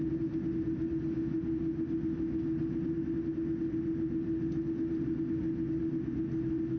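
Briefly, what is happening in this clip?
Steady airliner cabin noise inside a Boeing 787-9 taxiing.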